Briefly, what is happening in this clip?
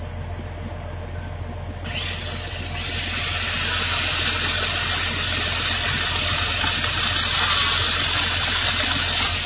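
Truck-mounted crane working a fallen tree trunk, its engine running steadily under a loud hiss.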